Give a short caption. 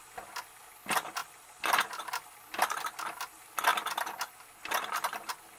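Toy stationary steam engine starting up on about 3 pounds of steam pressure.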